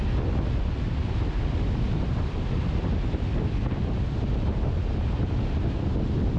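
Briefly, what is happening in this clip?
Steady wind buffeting the microphone over the rushing wash of a passenger ferry's churning wake, with a low rumble underneath.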